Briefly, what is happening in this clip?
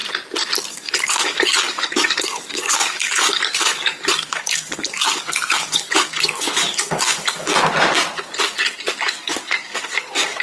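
Close-miked eating sounds from a person eating cold noodles with meat.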